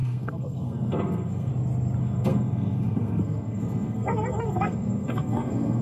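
Steady low hum of an idling engine, with a few light knocks and a short wavering call about three and a half seconds in.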